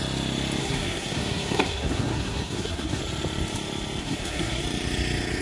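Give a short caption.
Small motor-driven sugarcane-processing machine running steadily, with irregular knocks and rattles as cane stalks are pushed down through it.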